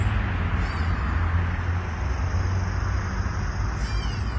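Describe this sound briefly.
Birds calling in a bamboo thicket.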